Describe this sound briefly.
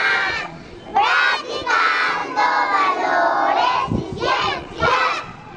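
A large group of young girls singing together at full voice, close to shouting.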